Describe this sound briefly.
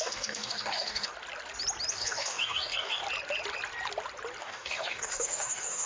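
Songs of assorted small songbirds: rapid chirps, trills and quick up-and-down whistled phrases following one another with short gaps. Under them runs a steady sound of trickling water.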